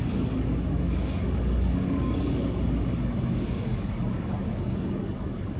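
Steady low rumble of background noise, unbroken and even in loudness.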